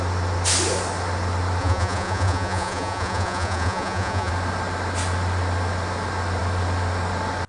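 Idling diesel passenger locomotives at a platform, a loud steady low drone. A short, sharp hiss of released air comes about half a second in, with two fainter hisses later. The sound cuts off abruptly near the end.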